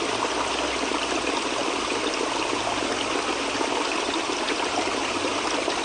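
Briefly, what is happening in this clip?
Small forest stream running, a steady even rush of flowing water.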